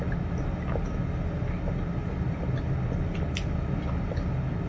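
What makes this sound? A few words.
room hum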